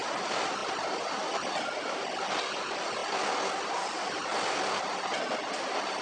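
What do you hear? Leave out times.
Loud steady din of forging-shop machinery around a CNC close-die forging hammer, a dense hiss-like noise with faint knocks now and then.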